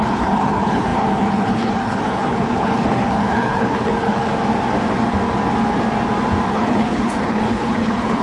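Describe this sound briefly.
Tobu 20050 series electric train running, heard aboard motor car MoHa 23854. The GTO-thyristor VVVF inverter and traction motors give thin steady tones over the constant rumble of wheels on rail.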